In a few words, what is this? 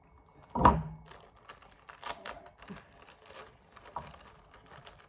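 snack wrapper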